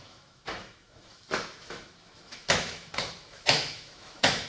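A series of about seven sharp knocks at uneven intervals, the later ones loudest, each ringing briefly off the hard walls of a room.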